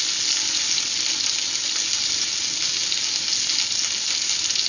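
Chunks of boiled potato frying in hot oil in a kadai: a steady sizzle with fine crackling.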